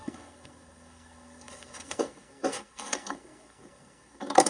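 Knocks and scrapes of a cat moving about a wooden shelf unit and a plastic storage box. A sharp knock comes at the very start, a few softer knocks follow two to three seconds in, and a louder clatter comes near the end.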